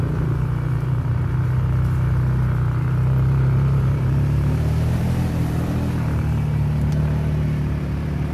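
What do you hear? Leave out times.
ATV engine running steadily while riding a dirt trail.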